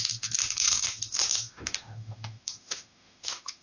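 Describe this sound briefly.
Foil wrappers of Magic.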